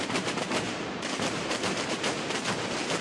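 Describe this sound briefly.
A massed group of Bajo Aragón drums playing together.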